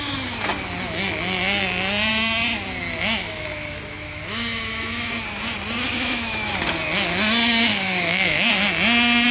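Glow-fuel engine of a 1/8-scale Todoroki Road Ace vintage RC car running on track, its pitch rising and falling again and again as the throttle is opened and eased through the corners.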